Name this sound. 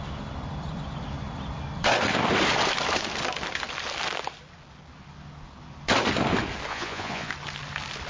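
shotgun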